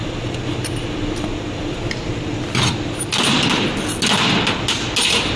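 Metal parts clinking and clanking as they are handled: a quick cluster of about seven sharp clinks between about two and a half and five seconds in, over a faint steady hum.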